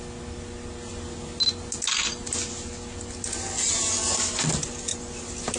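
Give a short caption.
Small metal parts of a Carter WA-1 carburetor clicking and clinking as it is handled and taken apart by hand.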